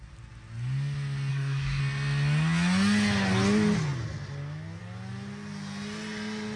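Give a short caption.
Snowmobile engine revving as it drives through deep snow, its pitch rising and falling with the throttle.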